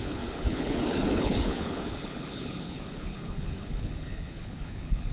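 Brushed electric motor and drivetrain of an Arrma Vorteks 550 Mega 2WD stadium truck running at full throttle. The whine swells as the truck passes, loudest about one and a half seconds in, then fades as it runs off down the road. There is a brief knock near the end.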